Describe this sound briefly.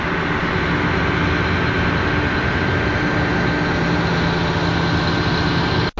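John Deere combine running at close range.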